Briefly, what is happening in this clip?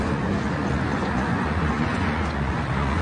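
Steady road traffic noise: cars driving along a busy city avenue, a continuous mix of engine and tyre noise with no single vehicle standing out.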